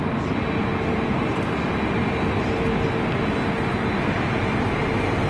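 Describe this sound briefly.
Boeing 767-300ER twin-engine jet airliner: a steady jet rumble.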